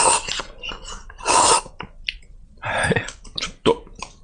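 A person slurping instant cup noodles: two loud slurps about a second and a half apart, then a softer mouth sound and a few light clicks.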